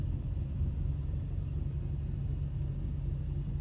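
Volvo B5TL double-decker bus on the move, heard from inside the passenger cabin: a steady low rumble of its diesel engine mixed with road noise.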